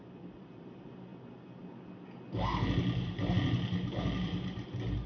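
Sewing machine running for about three seconds, starting about two and a half seconds in, as it stitches through the folded fabric strip.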